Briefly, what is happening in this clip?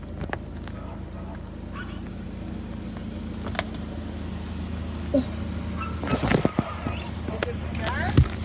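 A car engine idling steadily.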